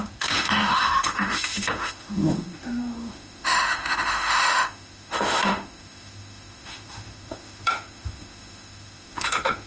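Ceramic bowls and a plate knocking and being shifted on a tabletop, with a metal spoon clinking against them, in irregular knocks and a couple of short rustling stretches.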